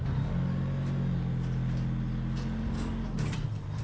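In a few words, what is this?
wheel loader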